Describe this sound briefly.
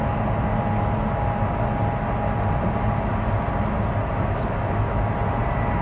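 Inside the carriage of a Chinese high-speed train running at a steady speed: an even low rumble of wheels and air, with a steady high whine over it.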